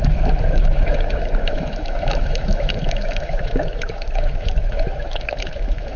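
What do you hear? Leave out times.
Water sloshing and gurgling, muffled, heard through a GoPro's underwater housing while snorkeling.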